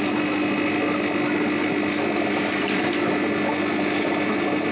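Aquarium filter equipment running: a steady low hum with a faint watery hiss.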